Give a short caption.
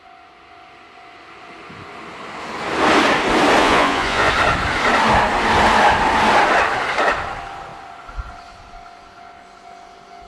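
A JR Central 313 series 8000-subseries electric train passes close by, a loud rush of wheel and rail noise with clattering over the rail joints.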